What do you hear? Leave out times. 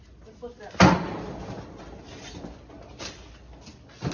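A large plastic-wrapped piece of furniture being tipped upright and set on a moving dolly.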